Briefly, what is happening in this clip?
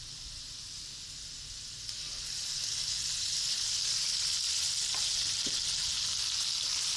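Sliced onions sizzling in hot oil in an aluminium karahi.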